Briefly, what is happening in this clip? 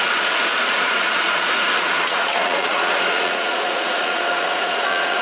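Steady running noise inside a CTA Brown Line rapid-transit car, heard from the passenger cabin, with faint steady whine tones over the wheel and motor rumble as the train comes into a station.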